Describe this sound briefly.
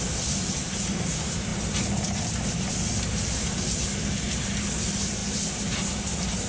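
Handheld shower head spraying a steady stream of water onto a fur jacket, the spray hissing and splashing without a break.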